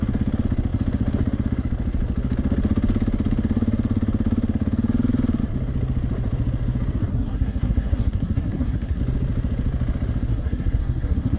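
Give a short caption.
Single-cylinder four-stroke enduro motorcycle engine running under changing throttle while riding, its pitch rising and falling.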